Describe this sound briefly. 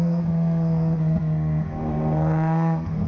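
Peugeot 106 GTi's 1.6-litre 16-valve four-cylinder engine through a decat Supersprint race exhaust.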